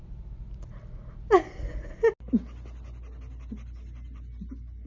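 A kitten mewing twice, loud falling calls about one and a half seconds in. After that, a domestic cat gives a string of short, low calls that drop in pitch, like a dog panting.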